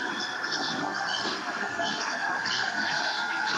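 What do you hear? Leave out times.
Several small birds chirping and singing in short, varied calls over a steady hiss.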